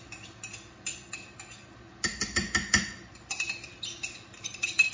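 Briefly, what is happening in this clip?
A spoon stirring in a metal cooking pot, clinking and scraping against its sides in irregular knocks.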